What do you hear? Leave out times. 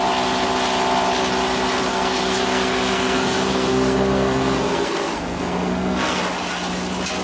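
A Rayco 6-inch tow-behind wood chipper runs steadily on its Vanguard petrol engine, its drum spinning and the discharge chute blowing out wood chips.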